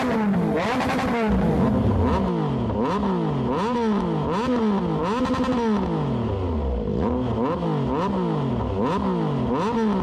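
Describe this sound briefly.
2022 Triumph Tiger Sport 660's inline three-cylinder engine revved again and again in neutral through an aftermarket full exhaust system.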